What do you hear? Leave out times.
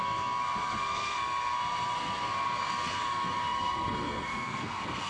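Boeing B-52 Stratofortress's eight TF33 turbofan engines running as the bomber rolls along the runway: a steady high whine over a rough, uneven rumble.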